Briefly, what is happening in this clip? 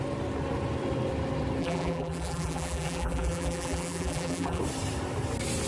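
Putzmeister truck-mounted concrete pump running steadily during hopper cleanout after the pour.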